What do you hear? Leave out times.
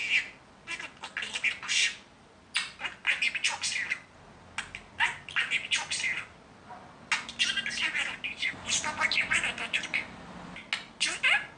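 Talking budgerigar chattering and warbling in repeated high-pitched bursts with short pauses between them, its warble mixed with mimicked speech.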